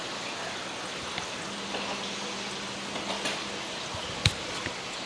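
Steady hiss of aquarium water and air bubbling in the tanks. Two short knocks near the end, the second louder.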